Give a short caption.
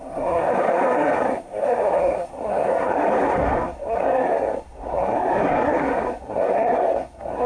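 Lung sounds of a patient with severe COVID-19 pneumonia.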